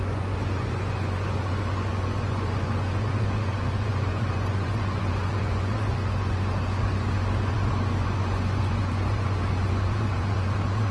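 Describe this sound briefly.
Steady low mechanical hum with a rushing noise underneath, unchanging throughout.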